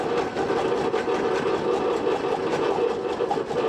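Drill press running with a large drill bit boring through a steel plate, a steady loud drone.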